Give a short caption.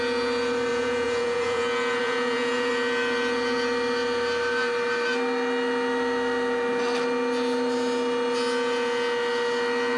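Electric router running at a constant speed while it cuts a small chamfer along the edge of an acrylic piece. The motor gives a steady, loud whine with a strong low tone.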